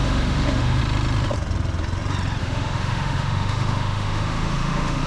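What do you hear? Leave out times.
Honda XR150L's single-cylinder four-stroke engine running at low speed with a steady low drone.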